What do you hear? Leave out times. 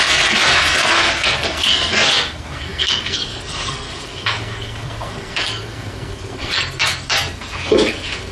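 Handling of a ring light and its black metal tripod light stand.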